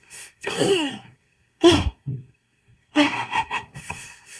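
A person's excited gasps: a breathy 'oh' falling in pitch about a second in and a short sharp gasp near two seconds. They are followed by the rustle and slide of stiff card as a photo card is drawn out of a cardboard album sleeve.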